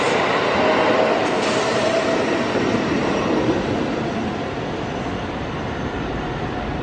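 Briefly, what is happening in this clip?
Kintetsu electric trains moving through a station at close range: wheels running on the rails.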